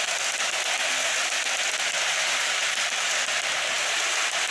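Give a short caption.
Model trains (Seibu 30000 series) rolling along the layout track, a steady clattering rumble of small wheels on the rails with fine clicks.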